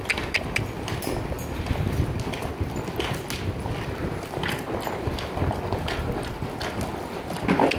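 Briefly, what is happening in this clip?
Hoofbeats of several saddled horses walking on arena sand.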